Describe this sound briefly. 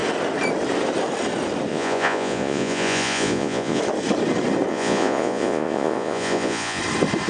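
Komatsu PC210 hydraulic excavator's diesel engine running steadily under load as it digs and swings soil, with a few brief knocks from the bucket and machine.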